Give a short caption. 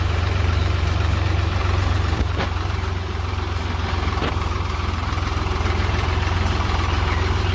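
Swaraj 735 tractor's three-cylinder diesel engine running with a steady low hum.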